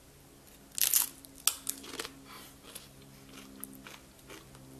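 A bite into a thin, crispy tortilla chip scooped with guacamole about a second in, then crunchy chewing with smaller crackles that thin out over the next few seconds.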